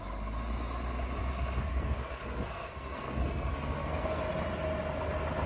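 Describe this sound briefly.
Heavy diesel earthmoving machinery, dump trucks and a bulldozer, running steadily.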